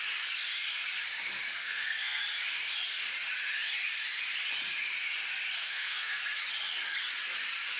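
Several radio-controlled 4WD short-course trucks racing together: the electric motors and drivetrains give a steady high hiss and whine that wavers up and down as the trucks speed up and slow through the turns.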